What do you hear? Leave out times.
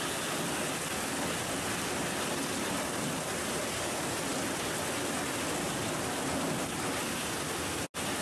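Heavy rain pouring down in a steady, loud hiss.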